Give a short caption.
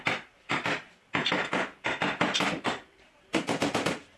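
Small body hammer tapping the dented rear quarter panel of a Ford Taurus, in quick bursts of several sharp strikes with short pauses between, as the dent is worked level.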